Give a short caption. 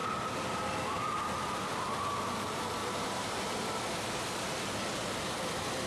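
Steady rushing water of a log flume channel and waterfall.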